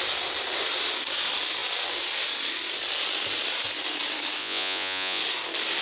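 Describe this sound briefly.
Long chains of toy dominoes toppling in a dense, rapid clatter of small clicks.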